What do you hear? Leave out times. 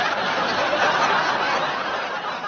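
Sitcom laugh track.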